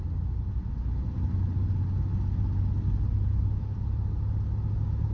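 Cabin noise of a 1937 Plymouth coupe cruising on the road: the flathead six-cylinder engine's steady low drone mixed with road and wind noise, growing a little louder about one and a half seconds in.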